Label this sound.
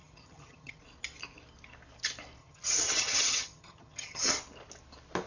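eating noodles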